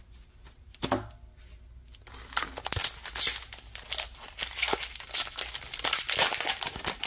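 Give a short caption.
Foil-lined Pokémon TCG booster pack wrapper being crinkled and torn open by hand.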